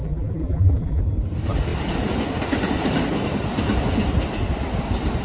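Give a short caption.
Low road rumble inside a moving car's cabin.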